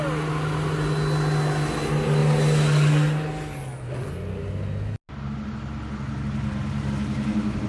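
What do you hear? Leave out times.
1953 Chevy 1100 rat rod's 12-valve Cummins diesel running loud.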